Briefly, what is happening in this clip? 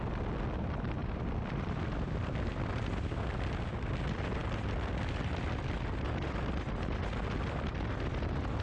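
Motorcycle riding at road speed. A steady engine drone sits under heavy wind buffeting on the camera microphone.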